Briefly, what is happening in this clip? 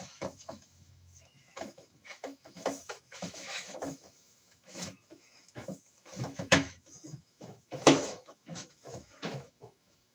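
Orange 10-gauge Romex cable being pulled and fed by hand across the top of a breaker panel: irregular rustles and knocks of the cable against the wooden backboard and metal panel box.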